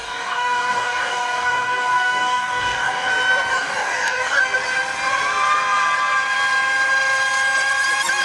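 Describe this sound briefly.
High-pitched whine of brushless electric RC racing boats running at speed, several steady tones at once.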